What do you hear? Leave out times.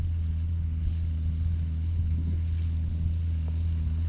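John Deere 7610 tractor's six-cylinder diesel engine pulling a no-till drill, a steady low drone that grows louder as it approaches.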